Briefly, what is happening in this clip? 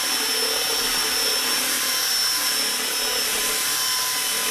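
Electric power tools working a wooden slab, in several short edited takes.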